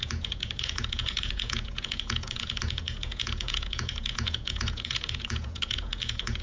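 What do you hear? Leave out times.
Fast, continuous typing on a Freyr custom mechanical keyboard, top-mounted with an aluminium half plate, fitted with lubed Hyperglide Black linear switches and GMK keycaps.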